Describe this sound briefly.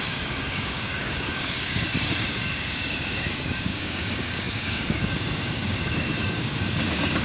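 Double-stack container well cars of a freight train rolling past: a steady rumble of steel wheels on rail.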